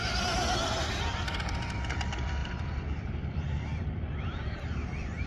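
High-speed brushless electric RC car passing, its motor whine loudest about a second in and then falling in pitch as it moves off.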